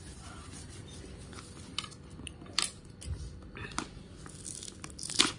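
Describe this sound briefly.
A brown-paper parcel sealed with packing tape being torn open by hand.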